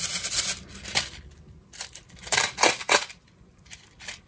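Loose sequins rattling and rustling inside a sequin-filled shaker panel of pink glitter cardstock as it is shaken and handled to shift the sequins, in short irregular bursts.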